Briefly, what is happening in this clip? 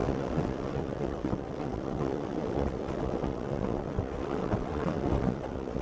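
A moving railway train heard on board: the steady rumble of wheels running on the rails, with a few knocks from the track.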